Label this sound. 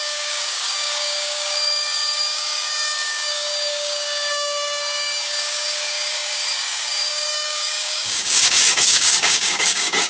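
sanding block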